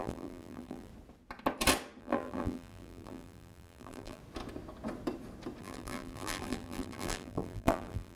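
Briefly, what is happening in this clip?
Bolts being tightened with a hand driver through a metal display-arm bracket on the milling machine's column panel: irregular metallic clicks, clinks and short scrapes.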